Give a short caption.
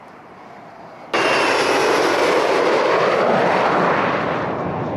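Fighter jet engine noise: a distant jet rumble.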